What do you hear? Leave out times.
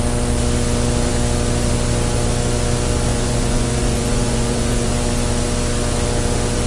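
Steady electrical mains hum, a buzz of several even tones, over a layer of hiss with no programme sound.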